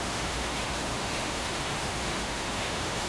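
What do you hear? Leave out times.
Steady rain falling, a dense even hiss with fine drop ticks.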